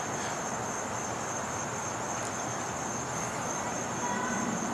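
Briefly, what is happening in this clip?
Steady high-pitched chorus of crickets over a faint outdoor background hiss, with a few faint short chirps.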